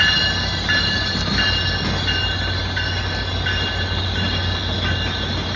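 Passenger train cars rolling past with their wheels squealing: a high two-note whine that cuts in and out about every half second, over a steady low hum.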